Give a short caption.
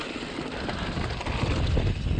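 Wind buffeting the microphone, mixed with the rumble and clatter of a downhill mountain bike rolling fast over a rough dirt trail.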